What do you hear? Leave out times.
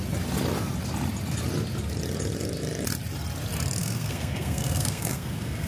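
Motorcycle engines running with a loud, steady low rumble.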